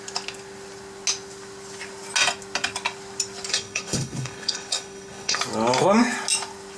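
Clicks, taps and knocks of the metal arm parts of a Huina 580 RC excavator being handled and fitted together on a workbench, the loudest knock about two seconds in. Near the end comes a brief rising pitched sound.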